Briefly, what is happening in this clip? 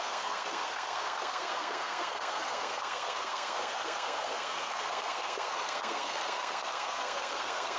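A forest stream flowing steadily: an even, unbroken wash of running water.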